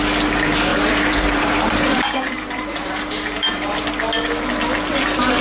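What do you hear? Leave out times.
A metal ladle and spatula scraping and clinking against a steel wok and a bowl as saucy fish and greens are scooped out, with several sharp clinks over a steady hum.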